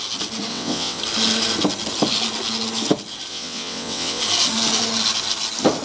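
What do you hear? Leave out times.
Automatic double-sided bottle-labeling machine running: a steady hiss with a hum that switches on and off again and again, and a few sharp clacks scattered through.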